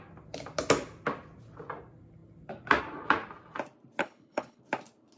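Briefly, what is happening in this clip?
A knife slicing a cucumber on a thin cutting mat.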